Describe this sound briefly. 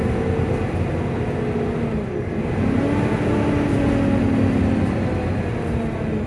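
Volvo B9TL double-decker bus heard on board, its engine and loud cooling fan running with a whine.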